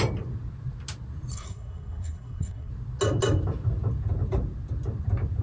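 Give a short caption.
Scattered knocks and metal clinks of a stainless Turkish double teapot being set down on a wood-burning kitchen stove and its lid handled.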